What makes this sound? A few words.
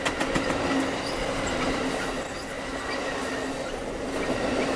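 passenger train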